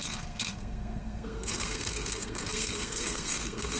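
Cockle shells clinking and rattling against each other and the steel pot as a hand stirs them round in one direction in the blanching water: a few separate clicks at first, then a dense, continuous rattle from about one and a half seconds in.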